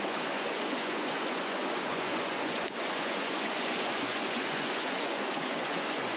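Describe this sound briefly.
Mountain stream rushing over rocks, a steady, even sound of flowing water.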